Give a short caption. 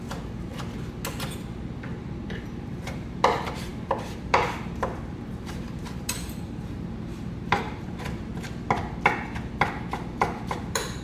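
Kitchen knife chopping cooked chicken on a wooden cutting board.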